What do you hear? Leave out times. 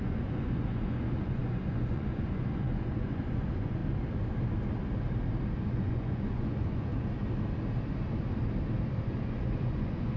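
Steady cabin noise inside an Airbus A350-900 airliner descending on approach: a low, even drone of airflow and the Rolls-Royce Trent XWB engines, with faint steady tones running through it.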